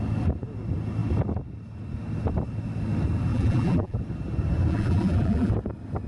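Touring motorcycle riding along, its engine under a heavy rush of wind buffeting the microphone. The wind rush grows louder about three and a half seconds in and eases near the end.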